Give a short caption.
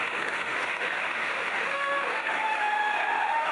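Audience applauding steadily after a stage performance.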